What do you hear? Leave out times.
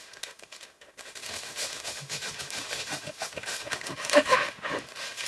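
Burrito wrapper crinkling and tearing as a wrapped California burrito is handled and pulled apart in half.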